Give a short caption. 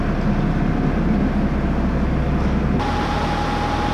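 Narrowboat diesel engine running steadily while under way, a low hum under a rushing noise.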